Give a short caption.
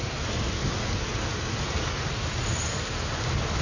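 Heavy monsoon rain pouring down onto a wet street, a dense steady hiss with a low rumble underneath.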